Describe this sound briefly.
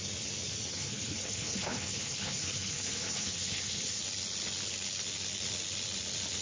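Steady hiss of steam jetting from the cap nozzle of a glass-bottle boiler onto a small homemade turbine, with a sizzling edge.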